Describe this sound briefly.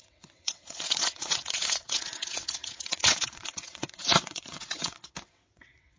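Shiny foil wrapper of a trading-card pack being torn open and crinkled.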